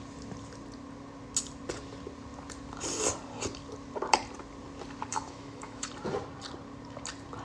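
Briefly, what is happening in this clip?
Mouth sounds of eating braised plaice tail: irregular wet chewing and biting, with scattered short clicks as the fish and its fin are bitten off and chewed.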